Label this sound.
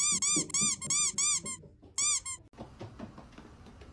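squeak sound effect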